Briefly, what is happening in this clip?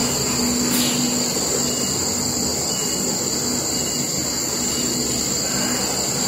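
Crickets trilling steadily in a high, even drone.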